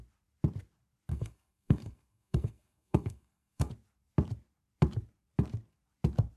Footsteps Walking On Wooden Floor Medium Pace
Trainers, Sneakers, Quiet, Man, Shoes, Floor, Boots, Foley, Hard-Floor, Walk, High-Heels, Walking, Concrete, Wooden, Staggering, Woman, Footsteps, Hardwood-Floor, Trousers, medium-pace, Fabric, Clothing, Running, Heels, Wooden-Floor, Wood, medium-speed, Asphalt